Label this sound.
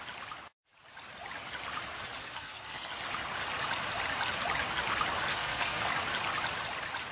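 running water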